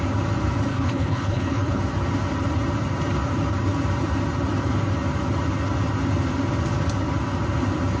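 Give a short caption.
Steady low kitchen hum, like a running extractor fan, over the frying, with three faint clicks as chopsticks touch the frying pan.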